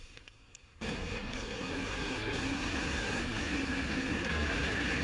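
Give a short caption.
Polaris Sportsman 570 ATV engine running and revving as the quad rides a bumpy dirt trail, with scraping and clatter from the machine over the ground.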